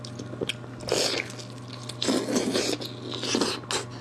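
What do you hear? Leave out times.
Close-miked eating sounds: meat bitten off a bone slathered in spicy garlic sauce.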